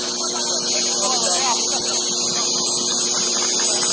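Steady electrical hum made of several constant tones, including a high whine, with faint distant voices calling.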